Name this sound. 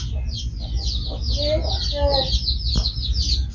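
bird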